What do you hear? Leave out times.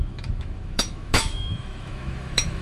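Hammer blows on a steel punch held against the shaft of an oil-less compressor's electric motor, driving the shaft out through its bearing in the aluminium housing.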